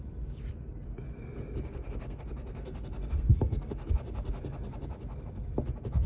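Scratch-off lottery ticket being scratched: quick, repeated scraping strokes across the card's coating, thickening about one and a half seconds in, with a few soft knocks.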